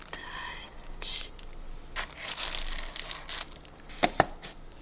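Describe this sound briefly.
Tissue paper crinkling and rustling in irregular bursts as a perfume bottle is unwrapped from its gift box.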